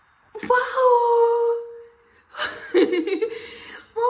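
A toddler's voice: a long held squealing note starting about half a second in, then laughing in short bursts near the end.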